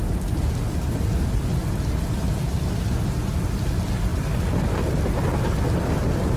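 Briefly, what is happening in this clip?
Rain striking a moving car's windshield and roof, heard from inside the cabin, over a steady deep rumble.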